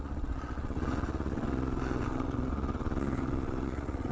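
2022 Kawasaki KLR 650's single-cylinder engine running under way through an aftermarket Lexx slip-on exhaust, its pitch wavering a little with the throttle as the bike is lugged through sand.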